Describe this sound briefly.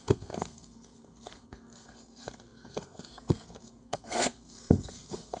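Plastic shrink wrap being torn off a trading-card blaster box: a few scattered snaps and clicks.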